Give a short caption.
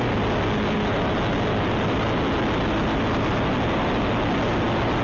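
Loncin motorcycle engine accelerating hard.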